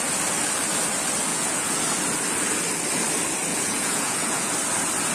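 Heavy rain pouring down onto a wet street: a steady, dense hiss, broken by a split-second dropout near the end.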